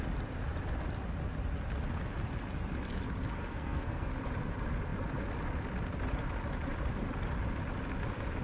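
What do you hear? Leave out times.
Wind buffeting the action-camera microphone and an electric mountain bike's knobby tyres rolling over a dirt fire road, a steady low rumble with a few clicks and knocks from the bike over bumps.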